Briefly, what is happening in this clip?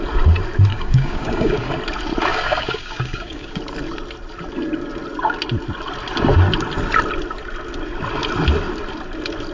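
Seawater sloshing and gurgling, with several short low thumps at uneven intervals.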